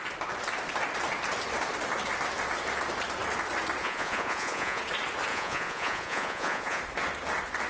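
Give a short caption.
Audience of schoolchildren applauding in a hall. A brief hush.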